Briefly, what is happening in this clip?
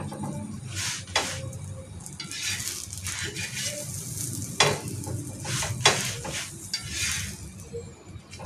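Lachha paratha frying in ghee on an iron tawa: a sizzle with a metal spatula repeatedly tapping and scraping against the griddle and the bread.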